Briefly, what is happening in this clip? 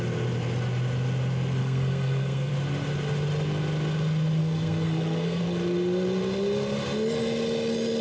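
Dodge Ram Cummins diesel pulling truck under full throttle dragging a weight-transfer sled, with black smoke pouring from the stack.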